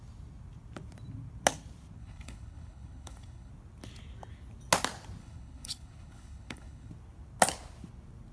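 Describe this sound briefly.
Steel-tapped heels of Tomb Guard sentinels' shoes striking the stone plaza in sharp, single clicks as the guards step and halt.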